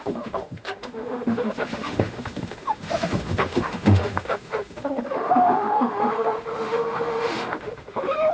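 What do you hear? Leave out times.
A flock of chickens, hens and a rooster, clucking and squawking in agitation.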